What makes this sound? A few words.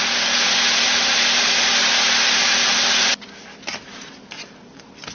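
hiss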